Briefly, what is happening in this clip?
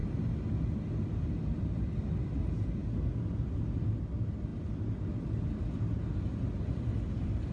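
Boeing 737 cabin noise at a window seat on final approach with the flaps extended: a steady low rumble of the engines and rushing air.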